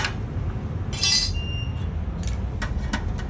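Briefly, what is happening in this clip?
Scattered metallic clicks and clinks as a screwdriver works on a laser printer's sheet-metal frame and the loosened metal bar is handled and lifted out.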